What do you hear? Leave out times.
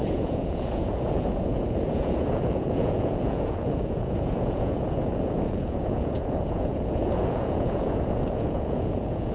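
Fishing boat at sea: a steady low rumble with wind buffeting the microphone, and a few faint clicks.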